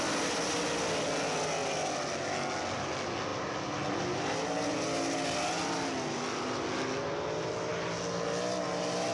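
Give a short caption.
A field of open-wheel USAC Silver Crown race cars running on a dirt oval. Several loud engines overlap, their pitch rising and falling as the cars come off the throttle into the turns and get back on it down the straights.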